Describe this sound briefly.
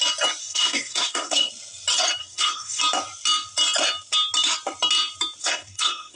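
A spoon stirring chunks of lamb and carrot in a pressure cooker pot, scraping and clinking against the metal sides over and over at a quick, uneven pace, with the pot ringing faintly after the knocks.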